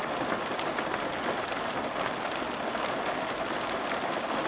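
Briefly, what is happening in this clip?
Rain falling on a car roof: a steady, dense patter of countless small drop impacts.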